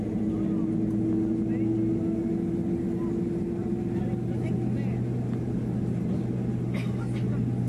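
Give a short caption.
Steady cabin noise of a Boeing 767-300ER taxiing: a constant low engine hum.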